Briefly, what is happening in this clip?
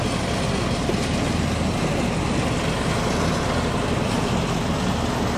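Engine of a concrete mixer with a lift hoist running steadily, a loud continuous mechanical noise with a low hum under it.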